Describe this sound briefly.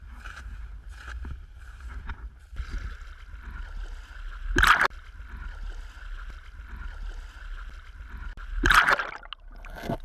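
Boots crunching through deep snow in a string of steps, over a steady low rumble on the action camera's microphone.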